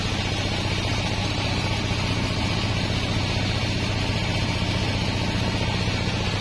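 Homemade band sawmill running steadily, its blade cutting lengthwise through a wadang log: a constant sawing hiss over a low machine hum.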